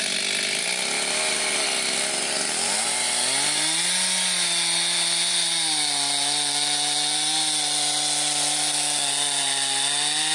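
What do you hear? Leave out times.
Stihl two-stroke petrol chainsaw cutting seasoned oak logs.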